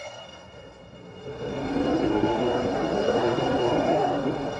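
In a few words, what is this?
train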